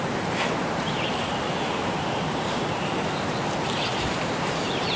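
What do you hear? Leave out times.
Outdoor background ambience.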